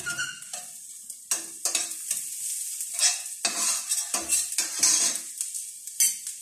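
Food sizzling in hot oil in a stainless steel frying pan, with a spoon scraping and clacking against the pan as it is stirred.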